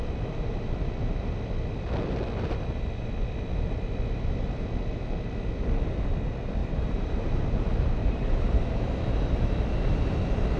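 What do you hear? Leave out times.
Wind buffeting a moving camera's microphone.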